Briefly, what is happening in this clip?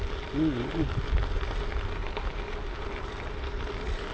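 Tyres rolling over a gravel track with wind on the microphone, a continuous rough rushing noise with a steady low hum under it.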